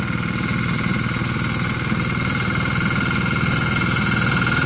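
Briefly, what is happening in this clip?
Engine of a small 'Bullet' mini tractor running steadily under load as it drives a front-mounted soybean reaper through the crop, getting gradually louder as the machine comes close.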